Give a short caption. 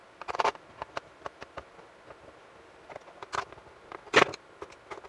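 Light, irregular clicks and taps of a Phillips screwdriver and fingers on an Asus X555L laptop's plastic bottom case as its screws are taken out.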